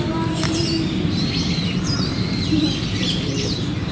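Small birds chirping repeatedly in short, high calls over a steady low background rumble.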